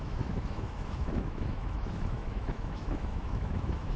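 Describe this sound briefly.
Steady wind rush and road noise on the microphone of a helmet-mounted GoPro Hero 4 on a moving bicycle, heaviest in the low end.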